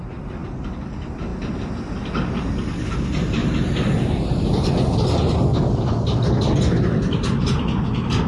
Container terminal at the port. Soundfield ST350, stereo decode.